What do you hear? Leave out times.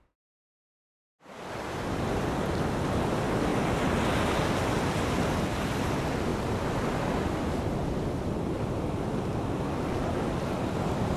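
Ocean surf washing onto a beach.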